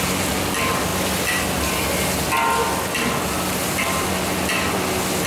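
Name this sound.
stir-frying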